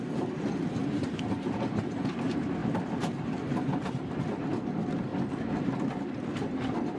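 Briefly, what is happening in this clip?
Riding cars of a quarter-size miniature railroad rolling along the track: a steady rumble of steel wheels on the rails, with scattered clicks as the wheels pass over rail joints.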